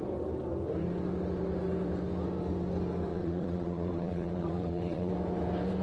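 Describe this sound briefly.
Several race car engines idling on the starting grid, their idle notes shifting now and then.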